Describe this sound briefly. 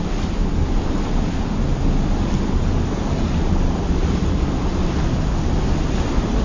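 Shallow mountain stream rushing over rocks, with a small waterfall spilling into it: a steady rushing of water.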